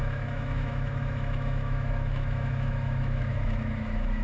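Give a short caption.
Suzuki GSR750's inline-four engine running steadily under way.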